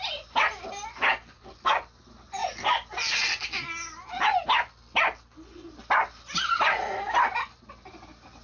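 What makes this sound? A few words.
dog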